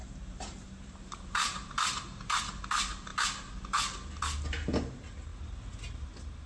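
An oil spray bottle being pumped at a baking tray: about six short squirts of hissing spray, roughly two a second, followed by a soft knock about five seconds in.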